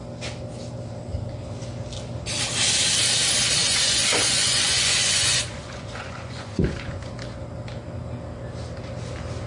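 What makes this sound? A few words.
aerosol can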